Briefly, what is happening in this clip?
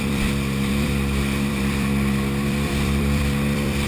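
Jet ski engine running steadily at speed.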